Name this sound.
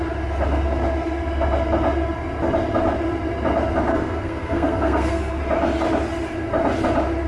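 freight train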